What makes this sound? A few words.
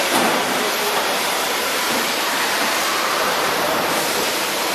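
factory machinery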